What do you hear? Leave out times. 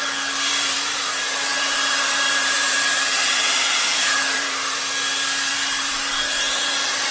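VS Sassoon Pro-Dry 2300 hair dryer running steadily: a constant rush of air over a steady motor hum, its level swelling and easing slightly as it is moved over the canvas.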